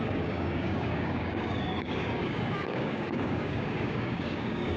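Distant fireworks and firecrackers going off over a city: scattered sharp bangs, three clearest between about two and three and a half seconds in, over a steady background hum.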